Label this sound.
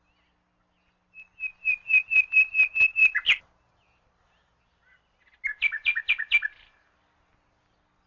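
bird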